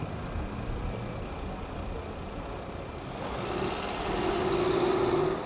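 Road traffic at a level crossing: a low steady background, then a car's engine and tyres getting louder from about three seconds in as it moves off.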